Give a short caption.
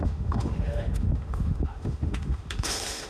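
Tennis balls knocking on rackets and the hard court at an irregular pace, with footsteps and faint voices.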